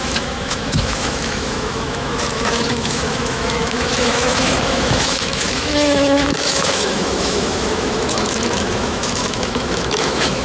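Honeybees buzzing steadily around an opened wooden beehive, with a few sharp wooden knocks as the hive cover is handled and lifted off.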